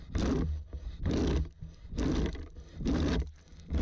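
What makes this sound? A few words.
rake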